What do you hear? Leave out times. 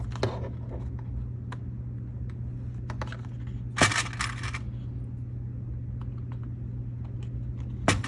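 Laminated paper pieces and small clips being handled and fitted together on a table.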